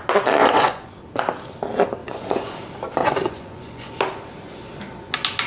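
Knife scraping chopped onion off a plastic cutting board, the pieces dropping into a pan of oxtails in irregular bursts of scrapes and soft knocks that thin out to a few light clicks near the end.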